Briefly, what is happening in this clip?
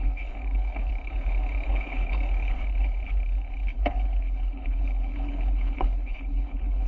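Wind buffeting the microphone of a bicycle-mounted camera while riding: a loud, steady, low rumble over a steady hum, with three sharp clicks.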